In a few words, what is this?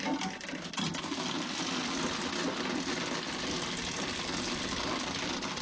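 anchor chain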